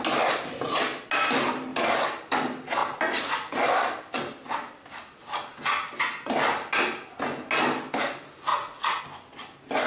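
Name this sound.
spatula stirring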